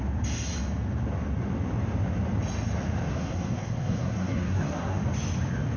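CN double-stack intermodal freight train rolling past close by: a steady loud rumble of steel wheels on rail, with two brief high-pitched bursts from the wheels, about half a second in and near the end.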